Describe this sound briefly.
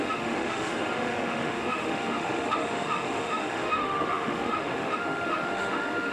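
Large cutting machine working a steel slewing bearing ring: a steady rushing, clattering machining noise.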